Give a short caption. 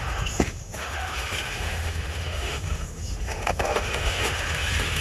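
Small electric RC rock crawlers driving over granite.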